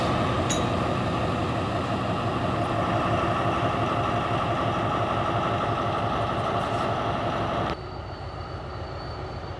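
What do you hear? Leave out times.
ALSTHOM diesel-electric locomotive with an MTU engine running close by as it hauls loaded stone hopper wagons past, its engine and wheels loud and dense.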